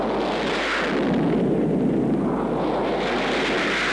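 Gloster-Whittle E.28/39 jet aircraft with its Whittle turbojet taking off and climbing overhead: a loud, steady rushing jet roar that swells in at the start.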